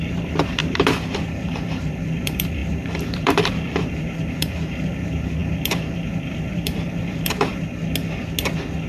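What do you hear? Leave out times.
Scattered, irregular light clicks and taps over a steady low hum.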